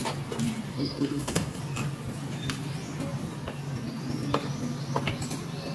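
Small plastic toy pieces being handled: irregular light clicks and taps, a few a second, over a low steady hum.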